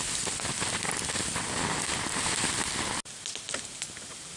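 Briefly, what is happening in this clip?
Wood campfire crackling and popping, with sharp snaps scattered throughout.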